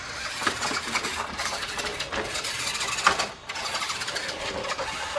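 Motor of a radio-controlled toy truck whirring as it drives over grass, with a brief drop just before three and a half seconds in.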